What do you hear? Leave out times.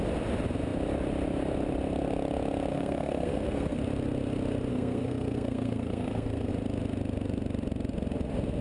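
Motorcycle engine running under way, heard from on the bike.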